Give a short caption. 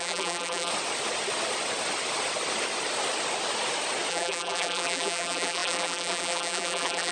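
Scatter Fall waterfall pouring: a steady, loud rush of falling water that does not let up.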